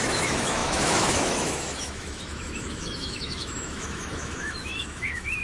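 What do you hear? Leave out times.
Background nature ambience.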